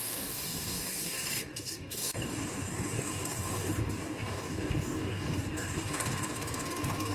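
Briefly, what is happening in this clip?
A hand-held turning chisel cutting a spinning wooden blank on a wood lathe: a continuous scraping, shaving hiss with a few sudden breaks.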